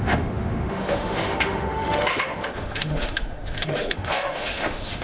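A cargo ratchet strap being cranked tight, its ratchet giving a run of sharp clicks in the second half, over the steady low running of an engine.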